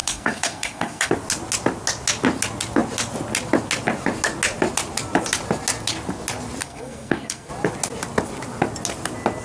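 Fraternity step routine: sharp hand claps and slaps in a fast, even rhythm of about four to five a second.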